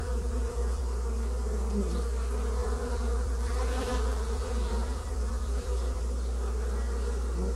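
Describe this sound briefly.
Honey bees buzzing at a hive entrance: a steady, quiet hum of many wings. Now and then a single bee passes close, a brief louder buzz that rises or falls slightly in pitch.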